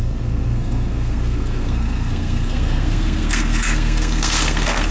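A shrimp trawler's engine idling with a steady low hum. From about three and a half seconds in, several loud bursts of hissing come and go over it.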